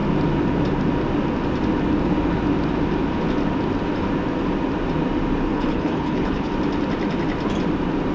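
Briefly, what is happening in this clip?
Hino city bus's diesel engine running steadily, heard from inside the passenger cabin, with a thin steady whine above the engine hum.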